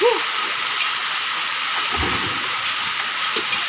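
Heavy tropical rain falling steadily, an even hiss of downpour over everything, with a single dull thump about two seconds in.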